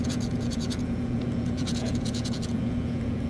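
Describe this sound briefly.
Quick scraping strokes of a pen-shaped scratcher across the coating of a scratch-off lottery ticket, coming in short bursts of rapid strokes, over a steady low hum.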